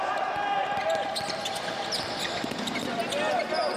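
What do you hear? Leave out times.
Basketball bouncing on a hardwood court during live play, with players' and coaches' voices calling out across the gym.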